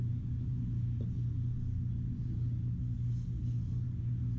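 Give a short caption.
Steady, loud low machine hum, like an electric fan or compressor motor, running throughout. A few faint light clicks of a spoon in a ceramic soup bowl.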